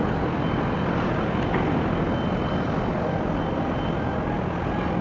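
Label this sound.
engine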